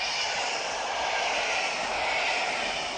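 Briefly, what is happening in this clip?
Passenger coaches rushing past close by at speed.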